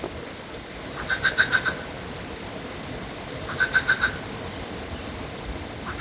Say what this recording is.
Croaking frogs in a pond. Recorded with mobile phone.